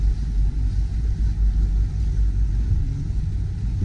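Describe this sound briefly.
Steady low rumble with an uneven, gusting loudness: wind buffeting the microphone of a camera mounted on a gondola's bow, mixed with choppy water and passing motorboat engines.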